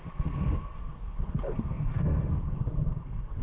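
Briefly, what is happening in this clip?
Water sloshing and splashing over a speargun-mounted camera as it moves through the water and breaks the surface.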